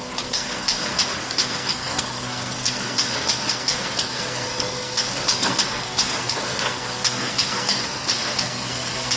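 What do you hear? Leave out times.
Heavy-duty spring hopper, detangler and feed machine running: a steady motor hum under a rapid, irregular clatter of sharp metallic clicks as coil springs are handled and fed.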